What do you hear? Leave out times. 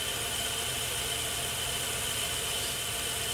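Metal lathe running as the tool takes a 20-thousandths cut on a steel bar. The motor and gearing give a steady, even drone with a steady high whine on top.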